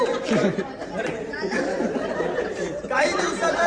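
Several people talking and calling out over one another in excited group chatter, with one voice louder about three seconds in.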